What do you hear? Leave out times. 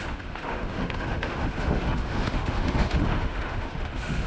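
Wind rushing over the microphone of a moving bicycle on a dirt trail, with constant rapid, irregular rattling and crackling from the ride.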